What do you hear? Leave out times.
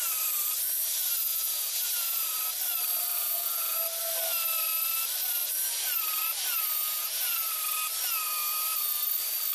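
Angle grinder grinding the steel face of an anvil, taking down the high spots to flatten it. The motor's whine sags in pitch each time the disc is pressed into the steel and recovers as the pressure eases, again and again.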